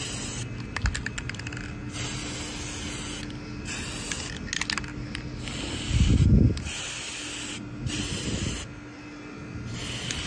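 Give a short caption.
Aerosol spray paint can hissing in a series of bursts with short pauses between them, putting a coat of black paint on small parts.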